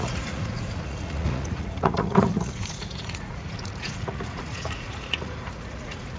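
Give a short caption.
Busy street ambience.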